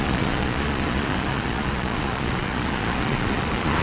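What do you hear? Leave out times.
Ocean surf breaking on a rocky shoreline.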